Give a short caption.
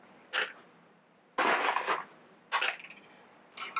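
Whole coffee beans rattling into a small steel cup on a kitchen scale, poured in short bursts from a crinkling coffee bag.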